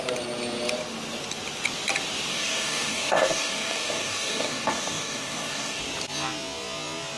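A few light metal clicks and clinks as the steel shuttle hook of a Singer 241-12 sewing machine is handled with a metal pointer and taken out by hand; the sharpest click comes about three seconds in.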